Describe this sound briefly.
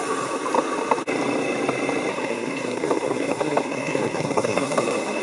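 Underwater ambience: a steady bubbling, crackling water noise.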